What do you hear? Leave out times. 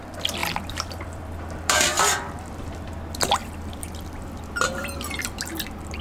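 Water poured from a stainless steel measuring cup into a glass bowl of flour, several pours one after another with splashing and dripping, mixing flour water in a ratio of about eight to one. A steady low hum runs underneath.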